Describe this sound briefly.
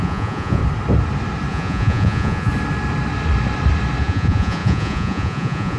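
Tram running, heard from inside the car: a steady low rumble of the wheels on the rails.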